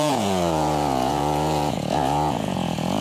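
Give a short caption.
Dual sport motorcycle engine revving hard, the throttle rolled off and opened again several times, while the mud-packed rear tire spins without traction on a slick hill.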